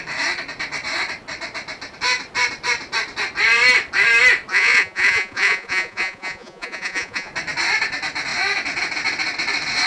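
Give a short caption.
A hand-blown duck call giving hunting-style ('meat') calling: strings of rapid quacks that fall in pitch across each run.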